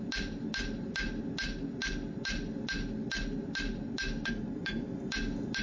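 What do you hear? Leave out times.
Farrier's hammer striking a steel horseshoe on the anvil, drawing up the shoe's clips so they stand taller to suit a wedge pad.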